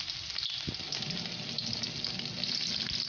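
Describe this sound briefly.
Chopped onion and garlic sizzling in hot oil in a wok.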